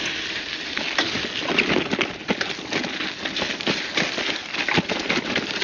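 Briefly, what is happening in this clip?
Bicycle rolling fast down a rocky dirt trail: tyres crunching over gravel and rock, with frequent irregular clicks and rattles from the bike over the bumps.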